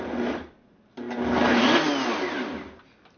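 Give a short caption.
Countertop blender pulsed on and off with frozen pineapple chunks and coconut milk.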